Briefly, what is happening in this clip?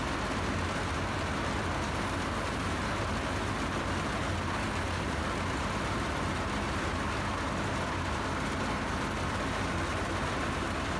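Tân Việt rice threshing machine running steadily while rice stalks are fed into its threshing drum, a constant mechanical din with a low engine hum underneath.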